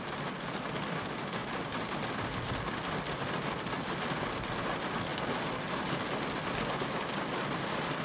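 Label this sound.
rain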